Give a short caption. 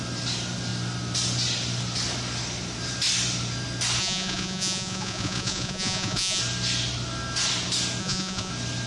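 Steady low machinery hum with a two-tone back-up alarm beeping throughout, as from the diesel boom lift or other dockside vehicle.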